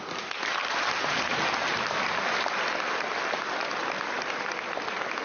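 Audience applauding: many hands clapping, swelling within the first second and then holding steady.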